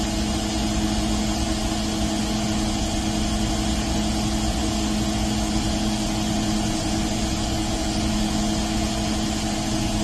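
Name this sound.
machine hum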